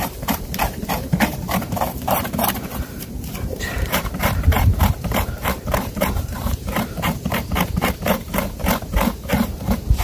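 Knife blade scraping a piece of fatwood on a wooden stump in quick, even strokes, about three or four a second, to raise shavings for fire tinder.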